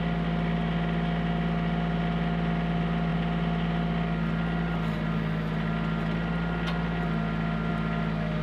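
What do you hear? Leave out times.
Compact backhoe tractor's engine running.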